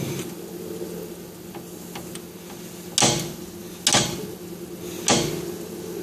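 Sharp clicks over a faint, steady low hum: one click, then a quick double click about a second later, then one more about a second after that, each with a short ring.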